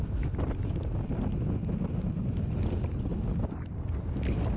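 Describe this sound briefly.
A scooter riding along at road speed, its engine running under heavy wind buffeting on the microphone, with many short gusts.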